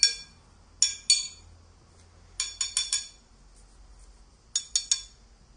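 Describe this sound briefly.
Small steel parts of a telescopic baton clinking together in four short clusters, each with a brief ringing.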